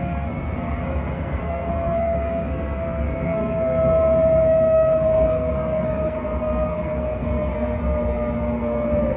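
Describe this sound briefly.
Inside the passenger saloon of a ScotRail Class 334 electric multiple unit on the move: a steady rumble of wheels and running gear. Over it, the traction motors' whine falls slowly in pitch as the train slows for its next stop.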